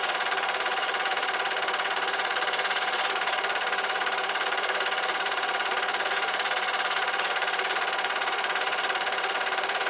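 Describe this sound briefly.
Cine film projector running: a steady mechanical whirr and rapid clatter from its motor and film mechanism, unchanging throughout.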